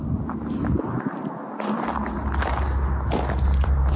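Footsteps on loose rocky gravel: an irregular scatter of short steps, with a low steady rumble underneath from about halfway.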